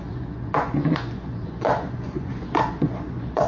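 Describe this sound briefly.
Sticky white slime mixed with shaving cream, squished and poked by hand, giving sharp pops and clicks as air pockets in it burst.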